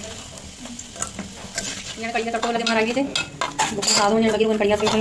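Food sizzling in hot oil in a pan while a metal spatula and ladle stir and scrape against the pan, with clinks of metal on metal.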